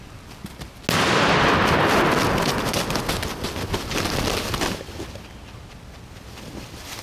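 A single loud shot about half a second in, then a wild turkey tom thrashing and beating his wings in dry leaves, a crackling flurry of hits for about four seconds that stops abruptly.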